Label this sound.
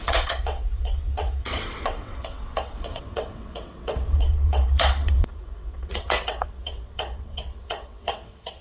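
flasher relay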